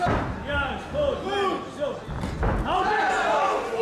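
Two heavy thuds of strikes landing in a kickboxing bout, one just after the start and one a little past the middle, over loud shouting voices in a large hall.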